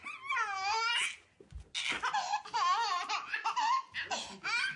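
Baby laughing in high-pitched, squealing giggles, in three bouts with a stuttering rhythm in the middle one.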